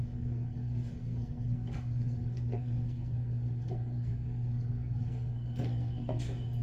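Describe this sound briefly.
A steady low hum under scattered light clicks and knocks of a small plastic doll being handled.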